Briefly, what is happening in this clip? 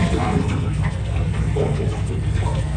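Water sloshing and lapping against the hull of a small boat on choppy water, over a steady low rumble of wind on the microphone, with a few faint clicks.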